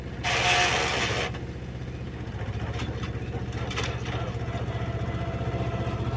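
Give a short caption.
Mahindra 24 HP mini tractor's diesel engine running steadily under load as it pulls a ridger through tilled soil.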